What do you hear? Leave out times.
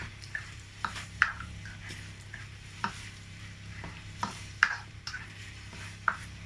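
A black plastic spatula stirring thick, simmering korma sauce in a frying pan, with irregular scrapes and taps against the pan.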